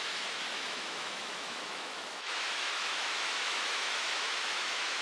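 Steady hiss of surf washing up a beach. About two and a half seconds in it cuts abruptly and comes back slightly louder.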